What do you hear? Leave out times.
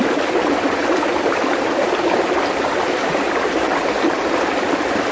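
Water running steadily, as in a stream or a flow over a small fall.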